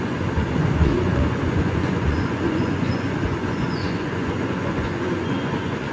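A steady, even rumbling noise with no rhythm, under the faint sound of a spoon stirring yogurt in a glass bowl.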